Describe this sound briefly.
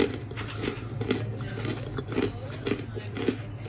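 Someone biting and chewing crunchy chunks of oven-baked cornstarch.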